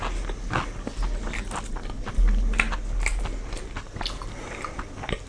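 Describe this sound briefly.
Close-miked chewing and biting of spicy khichdi and gobi pakoda (battered cauliflower fritters) eaten by hand: many small wet clicks and crunches, with a few low thumps.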